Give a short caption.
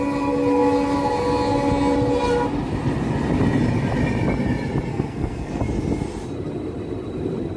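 Indian Railways train horns sounding over the rumble and clatter of a moving train. Two short blasts come first.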